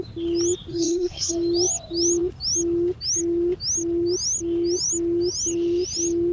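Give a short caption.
Barred buttonquail giving the low 'um' hooting call used as a decoy call.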